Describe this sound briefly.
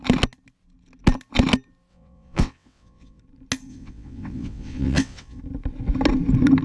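Shotgun blasts from several hunters firing at Canada geese: about eight sharp, loud shots at irregular intervals, some in quick pairs.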